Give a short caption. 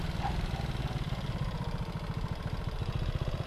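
Motorcycle engine running while riding, with a few sharp clicks and rattles over a rough dirt road.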